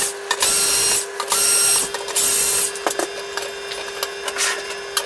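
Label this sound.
screwdriver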